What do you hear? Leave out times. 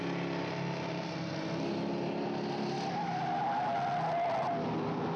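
Film chase sound of the Opel Commodore GS/E's engine revving hard through the gears, with tyre squeals on the bends.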